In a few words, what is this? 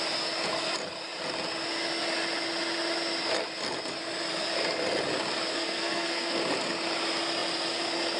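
hand mixer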